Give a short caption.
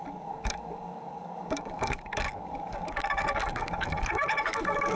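Underwater sound heard through a GoPro's sealed waterproof housing: a steady, muffled hum.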